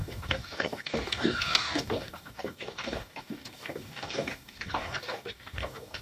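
Water sloshing and slapping against a boat's hull in irregular short splashes and knocks.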